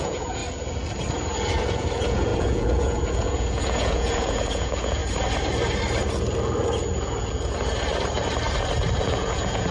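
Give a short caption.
RC rock crawler's electric motor and geared drivetrain whirring as it crawls over rock, with the tyres scraping and knocking on the stone.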